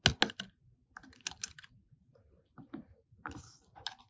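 Small sharp clicks and taps in short clusters from tools and small parts being handled inside an opened iPhone XS Max during disassembly.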